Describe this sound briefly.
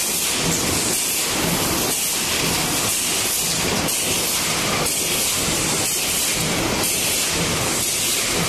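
Tin can production line machinery running.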